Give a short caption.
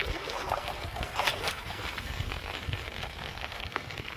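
Rain falling on shallow water, with water trickling and splashing around a fine gill net being handled.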